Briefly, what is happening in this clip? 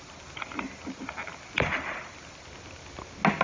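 Tags being pulled off plush toys: small clicks and rustling from the handling.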